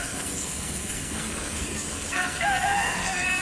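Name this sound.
rooster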